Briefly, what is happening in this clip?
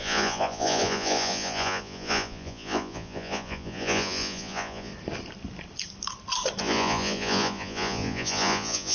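Crunching and chewing of crispy, salty Fonzies corn-and-cheese snack sticks in the mouth.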